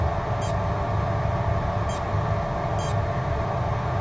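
Steady electrical buzz and hiss from the powered-up pinball test setup, with four short, high-pitched chirps about a second apart.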